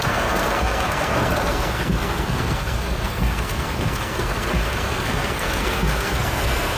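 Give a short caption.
Road noise heard from inside a moving car on a wet road: a steady low rumble of engine and tyres with small scattered ticks.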